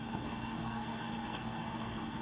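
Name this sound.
effervescent tablet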